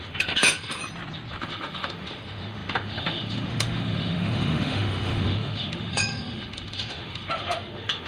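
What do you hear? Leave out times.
Irregular sharp metal clicks and clinks of hand tools and loose bolts as the bolts on a scooter's engine side cover are undone and set down one by one.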